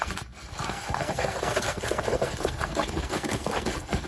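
Diamond-painting canvas with poured glue being reverse-rolled by hand to make it lie flat, giving a dense, irregular run of crinkles and crackles.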